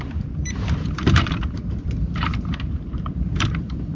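Irregular light clicks and taps of gloved hands handling fishing tackle, over a steady low rumble of wind and water.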